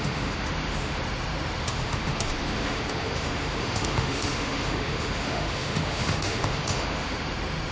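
Computer keyboard typing: scattered, irregular keystrokes, a few sharper clacks among them, over a steady background hiss and low hum.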